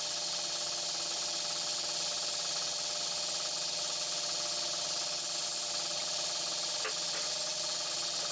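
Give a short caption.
Myford ML7 lathe running at top speed on its VFD, spinning a diamond cup lapping wheel while a carbide-tipped cutting tool is lapped against the wheel's rim. A steady machine whine with several held tones.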